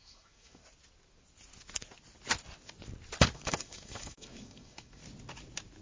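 Cardboard packaging being handled: scattered knocks and rustles, the loudest about three seconds in, then a softer steady rustling near the end.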